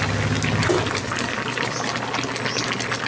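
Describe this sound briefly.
Crabs and mixed seafood bubbling in a coconut-milk sauce in a wide metal pan.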